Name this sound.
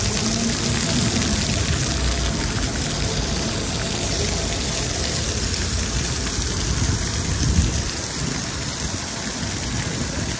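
fountain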